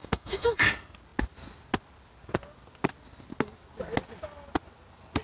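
Footsteps on a dry-leaf forest trail: a string of sharp, separate crackles about every half second, loudest about half a second in.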